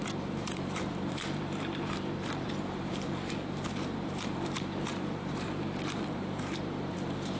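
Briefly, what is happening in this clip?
A spoon scraping and digging the fibrous flesh out of a halved pineapple, giving many irregular crunchy clicks and scrapes. A steady low hum sits underneath.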